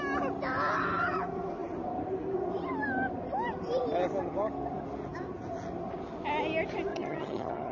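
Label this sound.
child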